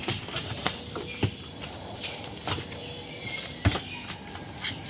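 Scattered hoof knocks and scuffs as a cow and calf shift about in their stall. A sharper knock comes right at the start and another about four seconds in.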